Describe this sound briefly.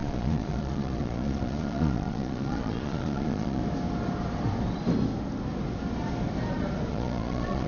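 Blower of an enclosed wind booth running steadily, a continuous rush of air with paper pieces whirling and fluttering inside the clear walls, and a steady whine coming and going above it.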